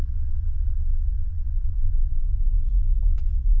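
Deep, steady test tone near 43 Hz played through a studio monitor, driving a PVC-pipe Helmholtz resonator bass trap at its tuning frequency.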